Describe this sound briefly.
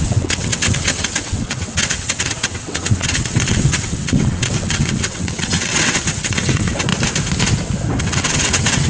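Chained roman candles firing in quick succession.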